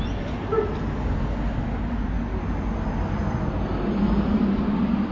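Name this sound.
traffic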